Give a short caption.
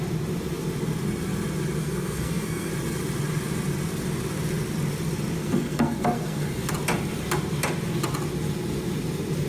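Giesen W15 drum coffee roaster running with a steady low hum as a batch of green coffee beans drains from its hopper into the drum.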